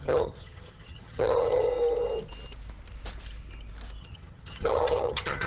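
Boxer dog barking behind a gate in drawn-out, howling barks: a short one near the start, a long one about one and a half seconds in, and another near the end.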